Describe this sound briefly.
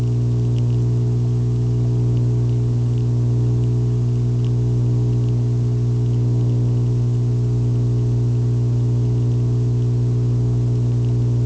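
Steady, unchanging low hum: a strong deep tone with a stack of weaker overtones above it.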